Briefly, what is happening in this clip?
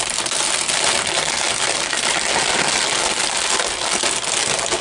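Plastic wrap around a large pack of diamond-painting drill bags crinkling and crackling continuously as it is handled by hand.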